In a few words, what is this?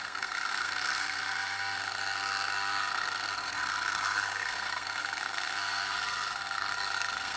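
moped engine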